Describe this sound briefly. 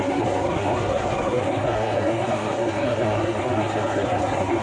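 Diesel engines of a JCB 3DX backhoe loader and a tractor running steadily under working load. A pitched whine rises and dips briefly now and then as the backhoe works its hydraulics.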